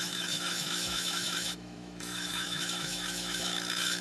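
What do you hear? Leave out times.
Lotus 6-inch bench grinder running with a steady motor hum while a chisel's tip is ground on its coarse 30-grit wheel.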